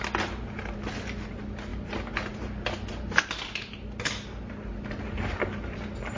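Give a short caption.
Scissors snipping and crunching through stiff clear plastic blister packaging, a run of irregular sharp clicks and crackles.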